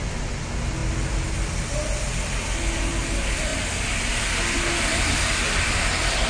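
Traffic on a wet road: a low rumble of double-decker buses and cars driving by, with the hiss of tyres on wet asphalt growing louder from about three and a half seconds in as a bus passes close.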